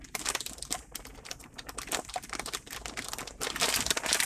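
Wire whisk beating a liquid egg-and-cream mixture in a plastic mixing bowl: a rapid run of light clicks and wet splashes, getting louder late on.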